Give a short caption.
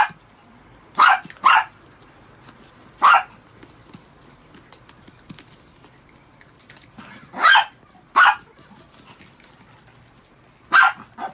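Chihuahuas barking.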